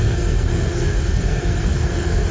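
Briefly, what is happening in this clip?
Steady low diesel rumble with a constant engine hum from diesel trains at a station platform: a DSB ME diesel-electric locomotive creeping in with its train and an ICE-TD diesel multiple unit standing close by.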